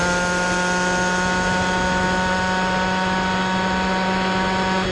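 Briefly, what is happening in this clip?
Kid Kart's small two-stroke engine racing at full throttle, its pitch climbing on the straights and dropping when the driver lifts for corners, several times over.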